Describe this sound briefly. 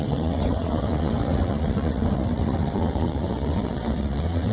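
1970 Dodge Coronet R/T's 440 big-block V8 idling steadily.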